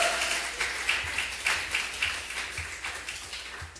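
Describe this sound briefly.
Audience applause dying away.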